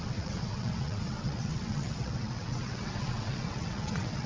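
Steady low rumble of outdoor background noise with a faint hiss above it.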